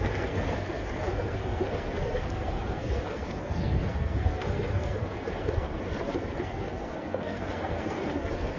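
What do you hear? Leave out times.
River current rushing and gurgling, with a low rumble underneath.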